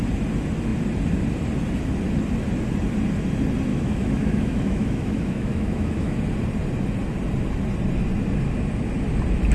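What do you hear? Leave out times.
Cabin noise of an Airbus A320-family jet landing: a steady engine and airflow rush.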